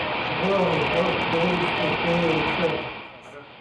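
Indistinct speech from an operating-room recording made during awake brain surgery, over a loud steady hiss. Both drop away about three seconds in.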